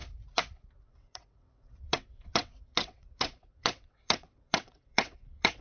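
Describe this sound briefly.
Hammer blows on a wooden pallet.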